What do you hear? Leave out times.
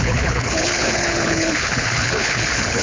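Ice water from a plastic tub splashing down over a seated man and onto the grass, with two long held vocal cries over the splashing.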